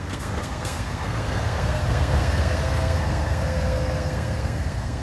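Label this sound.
truck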